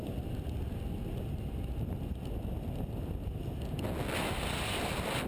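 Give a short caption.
Wind rushing over a camera microphone in paragliding flight.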